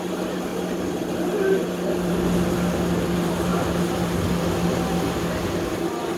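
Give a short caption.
Steady running hum and noise inside a moving public transit vehicle.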